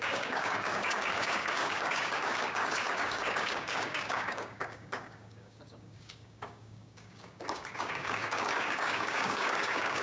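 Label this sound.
applause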